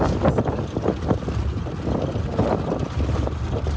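A classic Land Rover driving over a rough, rocky track, heard from inside the cab. A steady low engine drone runs under irregular rattles and knocks from the body as it jolts over stones.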